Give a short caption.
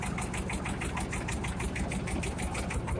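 A pompong's (small wooden river boat's) engine running steadily under way, a rapid, even chugging pulse.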